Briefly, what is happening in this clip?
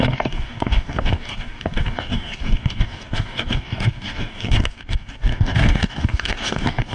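Boots running through snow: quick, irregular crunching thuds of footsteps heard close up from a body-worn camera.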